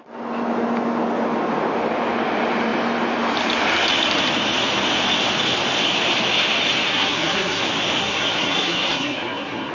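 N700A Nozomi shinkansen passing through the station at speed: a loud, continuous rushing noise. A steady low hum sounds under it at first, and a higher hiss joins with a few clicks about three seconds in, fading near the end.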